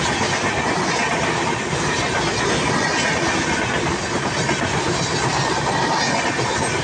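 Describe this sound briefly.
Express train coaches passing close by at speed, with a loud, steady rush of wheels on rail.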